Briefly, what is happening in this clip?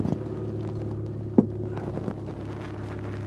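Scattered footsteps, knocks and scrapes of someone working in a dirt footer trench.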